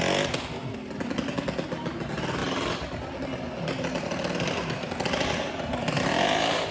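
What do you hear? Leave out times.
Motorcycle engines in a well-of-death show being revved again and again, rising and falling.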